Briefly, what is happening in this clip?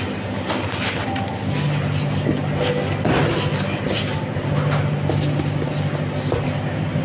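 A few sharp knocks.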